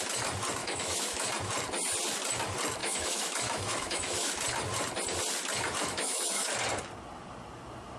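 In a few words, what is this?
machine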